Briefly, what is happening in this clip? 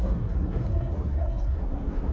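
Tram running along its tracks, heard from inside the car.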